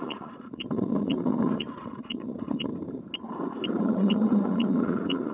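Wind buffeting the onboard camera of a hobby rocket drifting down under its parachute: a rushing that swells and fades, loudest about three and a half to four and a half seconds in. Over it, short high ticks repeat evenly about twice a second.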